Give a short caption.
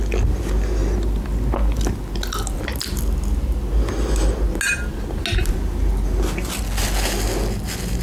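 Close-miked chewing and wet mouth sounds of a person eating fried chicken livers with onions, with occasional sharp clicks of a fork on a plate.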